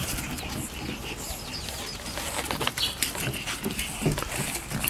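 Pug puppies playing, making faint, scattered little noises, with a few light taps.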